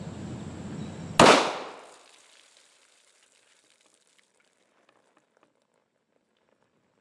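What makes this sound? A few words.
pistol shot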